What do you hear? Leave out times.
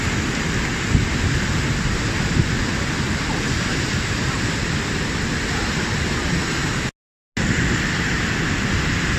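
Whitewater of the Merced River rushing over granite boulders in a steady roar of noise.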